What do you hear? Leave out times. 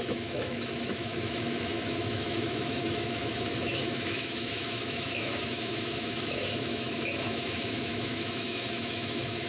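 Water spinach and quail eggs sizzling in a hot wok while a spatula stir-fries them.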